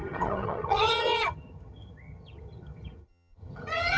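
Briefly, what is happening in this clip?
Goats bleating.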